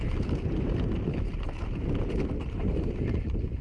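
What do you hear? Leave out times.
Mountain bike riding noise on a rider-mounted camera: wind buffeting the microphone mixed with tyres rolling over loose gravel and rock, with scattered clicks and knocks from the bike. It starts abruptly a moment in as the bike gets going downhill.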